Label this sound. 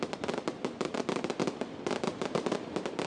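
fireworks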